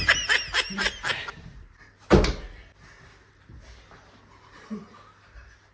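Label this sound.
laughter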